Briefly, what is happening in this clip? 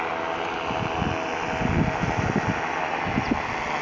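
Steady drone of a paramotor engine carried from the air, with gusts of wind rumbling on the microphone.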